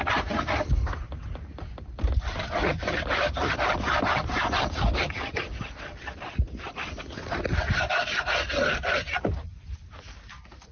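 Rubbing on the base of a sandboard by hand, quick repeated scraping strokes, treating the board so it slides better on the sand. The rubbing stops about nine seconds in.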